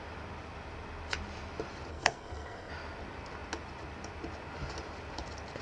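Light clicks and taps of die-cut card pieces being handled and pressed together, scattered and irregular, over a steady low background hum; the sharpest click comes a little over one and a half seconds in.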